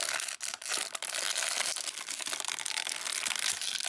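Clear plastic blister-pack tray crinkling and crackling loudly as it is flexed and squeezed in the hands while an action figure is worked out of it.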